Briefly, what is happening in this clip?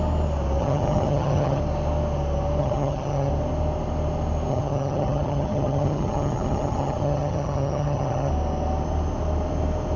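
Steady drone of a Chao Phraya river passenger boat's engine heard on board: a deep rumble with a whine on top that wavers slightly in pitch. Water rushes along the hull.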